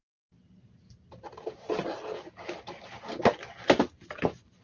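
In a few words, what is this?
faucet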